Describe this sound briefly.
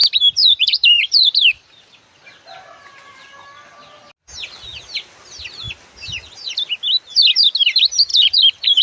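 Caged white-eye (kecial kuning) singing in bouts of fast, high-pitched chattering warbles.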